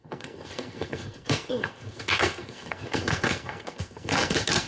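Packaging being handled and torn open by hand: irregular crackling and rustling, with several sharp, louder crackles.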